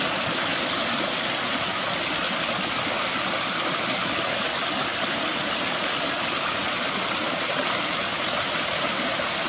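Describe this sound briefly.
A small stream flowing steadily, its water rushing and splashing.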